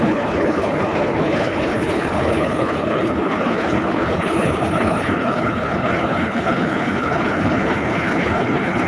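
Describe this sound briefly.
Moscow metro 81-714.5M car running, heard from inside the passenger saloon.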